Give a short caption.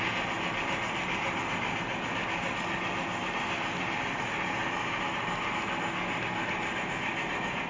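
HO-scale model GMAM Garratt steam locomotive's Loksound 5 sound decoder playing steam sounds through its small speakers, mixed with the rolling clatter of the model coaches' wheels on the track. The sound fades gradually as the train moves away.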